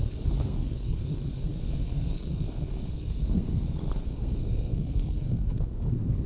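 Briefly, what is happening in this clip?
Wind buffeting the microphone over a steady low rumble, as from a camera on a moving bicycle.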